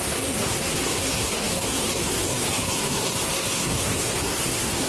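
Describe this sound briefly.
Floodwater rushing through a swollen river and over a weir: a loud, steady, dense rush of water.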